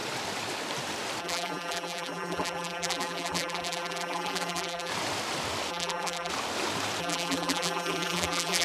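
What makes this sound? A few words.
river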